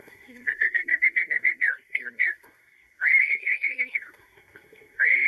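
A person whistling to call pigeons in to feed: three loud, held, warbling whistles of about a second each, with two short ones after the first. Pigeons coo low underneath.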